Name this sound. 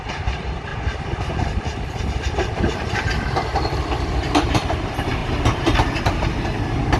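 train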